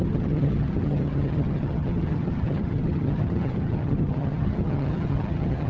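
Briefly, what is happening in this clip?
Wind rushing over the microphone of a GoPro on a moving vehicle: a steady, loud, low rumble of noise with no distinct tones.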